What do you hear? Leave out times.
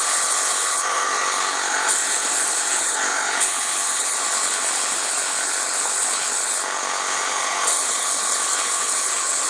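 Compressed-air gravity-feed paint spray gun hissing steadily as it atomises a canola-oil and potassium-silicate solution into a fine mist.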